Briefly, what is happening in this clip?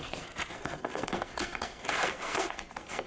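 Retail fan packaging being opened: a cardboard box flap lifted and a clear plastic clamshell tray slid out and set on the table, giving irregular clicks, crinkles and scrapes of plastic and cardboard.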